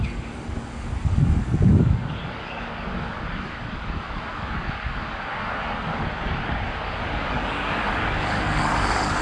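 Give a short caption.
Wind buffeting the microphone over outdoor background noise.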